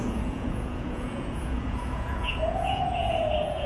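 Steady outdoor background noise with a low rumble. About two and a half seconds in, a long single tone starts and slides slowly down in pitch.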